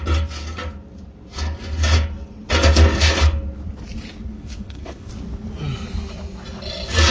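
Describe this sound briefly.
Metal bar grate being handled and slid into a steel tank, making irregular scraping and rubbing sounds in several bouts.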